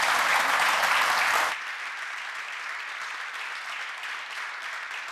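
Audience applauding in a hall. The clapping is loud for the first couple of seconds, then drops suddenly to a softer, steady level.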